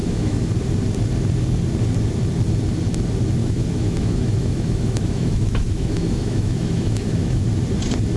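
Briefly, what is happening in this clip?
Cabin noise inside an Avro RJ85 taxiing on the ground: a loud, steady low rumble and hum from its four turbofan engines and the wheels rolling on the taxiway, with a few faint ticks now and then.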